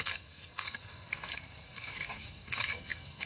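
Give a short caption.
A mattock chopping and scraping into dry, stony earth.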